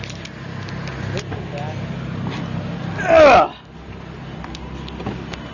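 Audi R8's V10 engine idling, a steady low hum heard inside the cabin. About halfway through, a person's voice bursts out loudly and briefly, and small handling clicks and knocks come from the camera.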